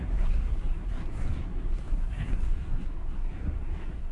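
City bus heard from inside the cabin while driving: a steady low rumble of engine and road noise.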